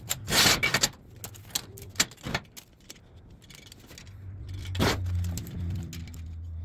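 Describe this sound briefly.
CNC plasma torch cutting steel plate.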